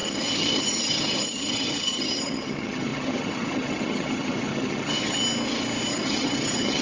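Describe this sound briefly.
A cabochon on a dop stick is ground against a wet 220-grit wheel on a cabbing machine, shaping and levelling the dome.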